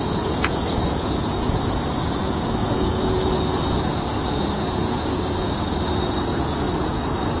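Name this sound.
insect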